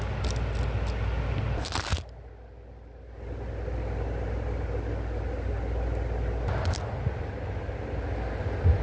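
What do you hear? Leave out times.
Steady low background hum.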